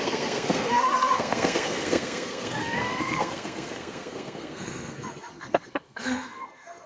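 A plastic snow shovel scraping and hissing over snow as a woman slides downhill sitting on it; the sound fades as she moves away. Two high, wavering squeals come over it, about half a second in and about two and a half seconds in.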